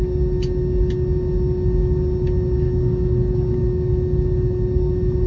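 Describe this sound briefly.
Jet airliner cabin noise while taxiing.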